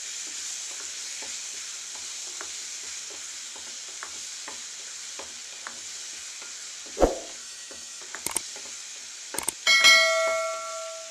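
Chopped tomatoes and onions sizzling in hot oil in a kadai while a spatula stirs and scrapes, with small clicks against the pan. A sharp knock comes about two-thirds of the way in. Near the end a bell-like ding is the loudest sound and rings out for about a second.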